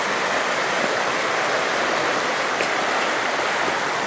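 A shallow river rushing over rocks: a steady, even hiss of flowing water.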